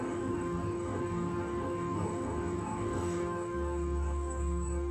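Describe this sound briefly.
Hydraulic scrap metal baler's power unit running steadily with a whine of several fixed tones.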